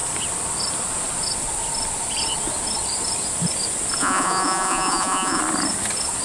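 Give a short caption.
Insects calling.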